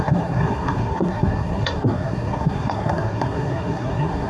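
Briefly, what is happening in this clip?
Slime being squeezed and stretched by hand, making irregular small clicks and pops.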